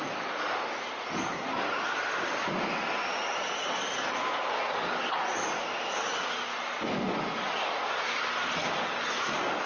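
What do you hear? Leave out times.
Several electric 2WD RC buggies racing: high motor whines rise and fall as they accelerate and brake, over steady tyre and drivetrain noise, with sharp clacks now and then from landings and hits on the track.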